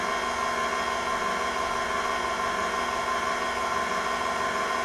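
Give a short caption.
KitchenAid stand mixer running at a steady speed, its motor humming with a constant whine as the beater turns through banana bread batter in the steel bowl.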